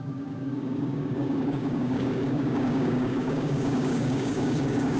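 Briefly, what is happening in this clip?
A JR Takayama Line train passing close by at speed.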